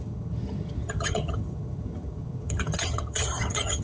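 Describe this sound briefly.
Irregular clinks and scrapes of a stainless steel canning funnel against a glass jar as marinated eggplant is packed into the jar by hand.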